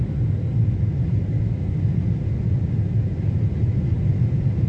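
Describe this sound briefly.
Steady low rumble of a Boeing 747-8 airliner on final approach, heard inside the passenger cabin, with a faint steady whine above it.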